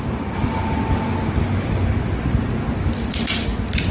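Crisp fried puri shells cracking and crunching, heard as a few sharp, short cracks near the end over a steady low background rumble.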